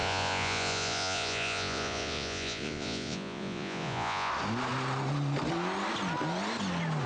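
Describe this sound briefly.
Rally car engines revving hard as cars pass one after another, the revs climbing and dropping sharply through gear changes and lifts, with heavy tyre and gravel noise.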